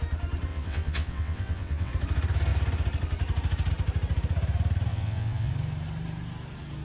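Honda CB223S's single-cylinder four-stroke engine running as the motorcycle rides past and away, loudest midway, rising in pitch about four and a half seconds in as it pulls off, then fading. A sharp click about a second in.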